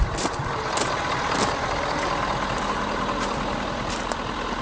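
Pickup truck engine idling steadily, with a few sharp clicks in the first two seconds.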